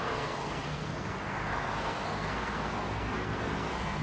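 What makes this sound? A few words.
car traffic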